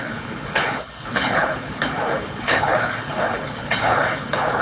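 Spiced curd masala frying and sizzling in a metal kadai as it is stirred, with a few sharp clicks of the spoon against the pan.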